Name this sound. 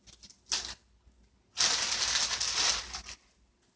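plastic bag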